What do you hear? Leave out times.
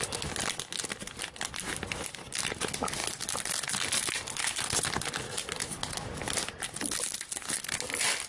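Foil wrapper of a My Little Pony Series 3 trading card fun pack being torn open and crinkled, with irregular crackling throughout.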